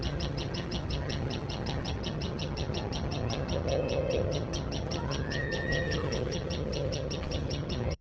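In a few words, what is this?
tailorbird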